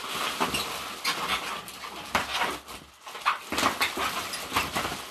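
Bubble wrap rustling and crinkling in irregular bursts as it is handled and pulled out of a cardboard shipping box.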